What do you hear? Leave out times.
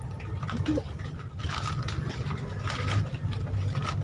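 Dry leaf litter and twigs rustling and crackling, with many small clicks and a few louder bursts of rustle.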